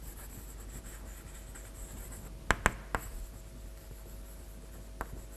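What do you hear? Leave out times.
Chalk writing on a blackboard: a few sharp taps and short scratchy strokes of the chalk.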